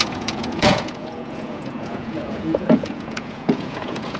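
Latch clicks and a sharp knock from a Bigfoot truck camper's entry door being opened, then a few lighter knocks as someone climbs into the doorway.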